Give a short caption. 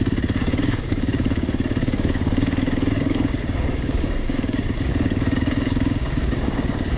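Yamaha YZ450F single-cylinder four-stroke dirt bike engine running under load while being ridden off-road.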